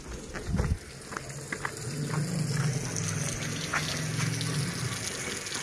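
Water from a leaking rooftop plastic water tank falling in a steady stream and splashing onto a concrete floor.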